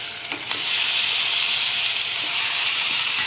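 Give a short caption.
Hot oil sizzling in a pan with frying green chillies, ginger and garlic, with a few light spatula clicks.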